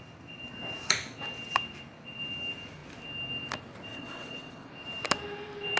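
A knife cutting a frozen geladinho (milk ice pop in a plastic bag) on a ceramic plate: a few sharp clicks and taps of the blade and the plate. Under them runs a faint, high, thin whine that keeps breaking off and coming back.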